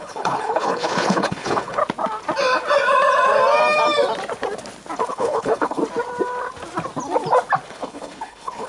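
A flock of Kuroiler chickens clucking, with a rooster crowing once for about two seconds, starting about two and a half seconds in. A couple of sharp knocks come about seven and a half seconds in.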